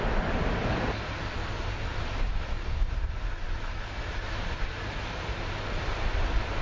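Wind buffeting the microphone: a steady rushing noise with a gusty low rumble.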